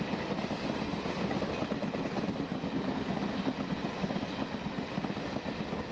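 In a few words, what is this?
train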